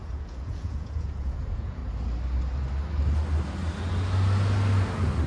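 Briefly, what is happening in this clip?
Road traffic on a city street with a steady low rumble.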